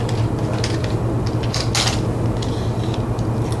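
Light plastic clicks and knocks as a VDSL faceplate is pulled off an NTE5 telephone master socket, the sharpest couple about halfway through, over a steady low hum.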